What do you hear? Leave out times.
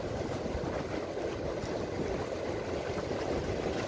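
Ocean surf breaking and washing up the sand, a steady rushing wash, with wind buffeting the microphone.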